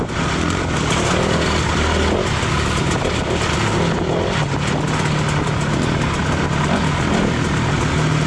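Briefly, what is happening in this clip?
Two-stroke KTM 250 EXC dirt bike engine running and revving up and down as it is ridden through a muddy trail.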